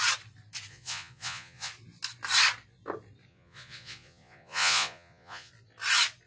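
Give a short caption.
Gritty scrapes of coarse cement mix being scooped up and pushed into a tile mould by hand: a dozen or so separate short strokes.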